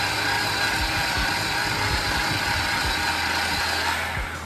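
Worx WG323 20V battery-powered chainsaw running steadily on the final back cut through a small tree trunk, with an even whine; it dies away about four seconds in.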